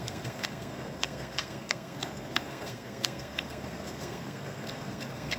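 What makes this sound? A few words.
knife chopping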